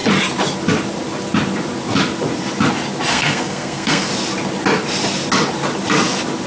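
A small child eating instant cup noodles with a fork: faint, short eating sounds come roughly one or two a second, the loudest about three and a half seconds in.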